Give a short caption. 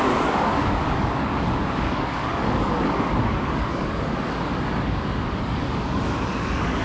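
Road traffic on a seafront avenue: a steady rumble of cars driving past.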